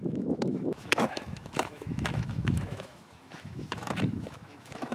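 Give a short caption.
Footsteps on infield dirt as a softball player shuffles and moves to field, with a scattering of sharp clicks and knocks among them.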